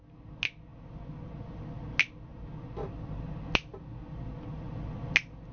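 Finger snaps keeping a slow, steady beat: four sharp snaps about a second and a half apart, counting in before the singing, over faint room noise.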